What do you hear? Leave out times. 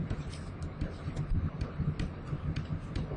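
A steady low hum with many irregular small clicks and taps, typical of a stylus writing on a drawing tablet.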